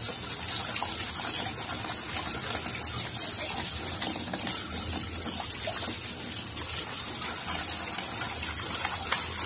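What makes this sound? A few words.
running water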